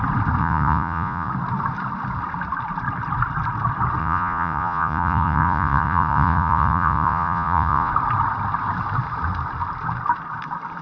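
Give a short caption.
Underwater noise picked up by a camera in its waterproof housing.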